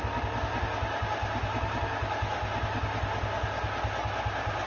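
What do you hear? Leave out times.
Racing riding mower's engine, fitted with short open exhaust pipes, started again and again. Each time it catches, the pitch rises quickly as it speeds up.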